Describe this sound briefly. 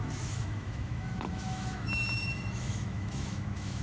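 A wide bristle paint brush swept in repeated short strokes across a dusty concrete floor, each stroke a dry brushing hiss, over a steady low hum.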